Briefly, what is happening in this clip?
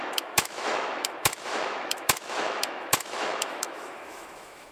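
Unsuppressed 300 Blackout rifle fired with 220-grain subsonic rounds through a Q Cherry Bomb muzzle device.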